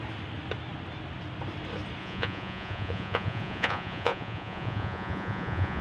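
Hand tools clinking on metal in an engine bay: about five short, sharp clicks spread over the middle few seconds, over a steady low background rumble that grows louder near the end.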